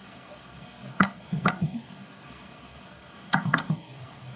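Computer mouse button double-clicked twice: a pair of quick clicks about a second in and another about three and a half seconds in, over a faint steady hiss. These are double-clicks opening folders in a file browser.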